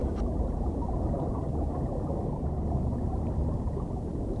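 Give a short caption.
Flowing stream water heard underwater: a steady, low rushing noise.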